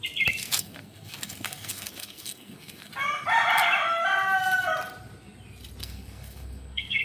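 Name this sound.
rooster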